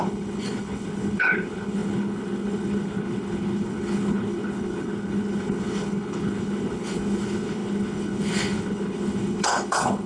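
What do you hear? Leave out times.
A pair of kettlebells clanking against each other during slow repetitions of the double-kettlebell clean and jerk. Each rep gives a sharp double clank.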